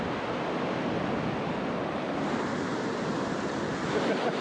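River water rushing steadily, a fast-flowing current with a strong pull.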